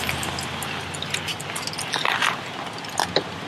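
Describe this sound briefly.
Two road bicycles setting off.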